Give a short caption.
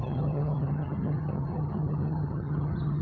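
Low, steady rumble of wind on the microphone, with small birds chirping throughout. A faint, thin high whine.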